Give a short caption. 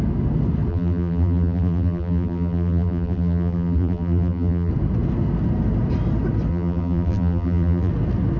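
Steady jet engine and airflow rumble heard inside the cabin of a Boeing 737-800 powered by CFM56-7B turbofans, deep and unchanging, with a faint thin whine above it.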